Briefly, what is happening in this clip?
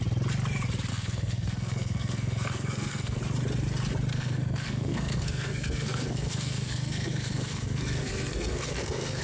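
Small motorcycle engine running steadily while riding a rough dirt track.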